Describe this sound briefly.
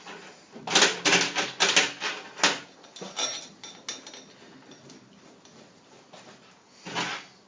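Steel clinking and clattering as machined steel fixture plates are set onto a lathe carriage and socket head cap screws are started into them.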